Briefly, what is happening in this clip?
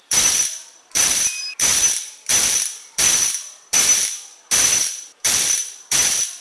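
Magnetic 24-tooth ratchet freehub of a mountain-bike rear hub spun by hand over and over.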